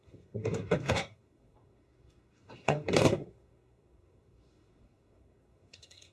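Sewing tools and supplies being handled and set down on a worktable: two short scraping, rattling noises about one second and three seconds in, the second louder, and a faint one near the end.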